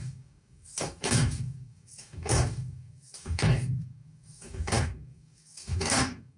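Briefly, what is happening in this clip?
Hands working pieces of noodle dough on a wooden chopping board.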